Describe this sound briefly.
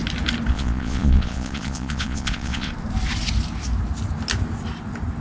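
Scattered small metallic clicks and light taps of a Phillips screwdriver and screws as a motorcycle battery's terminals are fastened, over a steady low hum.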